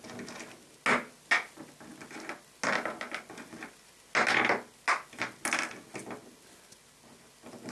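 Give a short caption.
Galah playing with small pebbles, knocking and pushing them about with its beak so that they clack together in irregular knocks, several of them loud.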